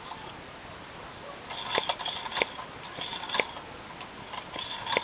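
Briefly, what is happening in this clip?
Homemade tin-can Stirling engine running, its wire crank and linkage clicking and rattling in irregular bursts of short taps.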